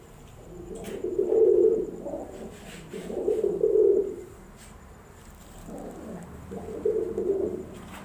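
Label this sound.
pigeon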